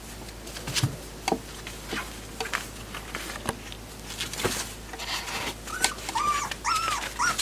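Four-week-old Pembroke Welsh Corgi puppy whimpering: about five short, high whines in quick succession in the last couple of seconds. Before that, scattered rustles and scratches as it moves about on a fabric sheet.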